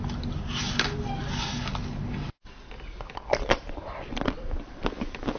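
Soft wet biting and sucking of jelly from a tube over a steady low hum; after a sudden cut about two and a half seconds in, louder crunching and chewing of a frozen chocolate bar, with quick irregular crackles.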